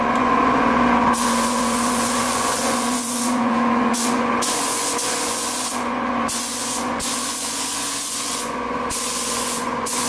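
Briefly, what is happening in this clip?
Gravity-feed paint spray gun hissing as it sprays, in long stretches broken by short pauses between passes, over a steady mechanical hum.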